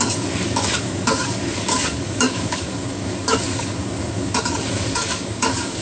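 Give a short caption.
Chicken pieces sizzling in oil in a metal pan, stirred with a wooden spatula that scrapes and knocks against the pan again and again.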